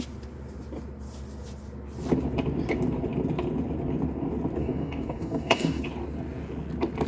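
Front wheel hub of a Club Car Precedent golf cart spun by hand off the ground, giving a rough rumble with scattered clicks that gets louder about two seconds in. It is the sound of a worn wheel hub bearing.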